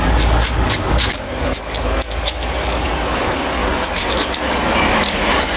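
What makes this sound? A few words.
sandpaper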